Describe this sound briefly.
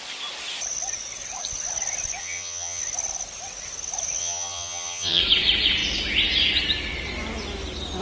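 Wild birds chirping and calling over insect buzzing.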